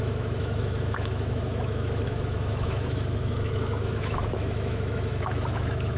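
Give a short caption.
Honda four-stroke outboard motor running steadily, a constant low hum with scattered light clicks over it.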